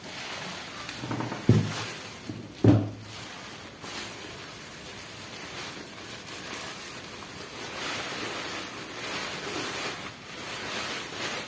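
Plastic bubble wrap crinkling and rustling as it is pulled off a box and crumpled by hand, with two thumps about one and a half and two and a half seconds in.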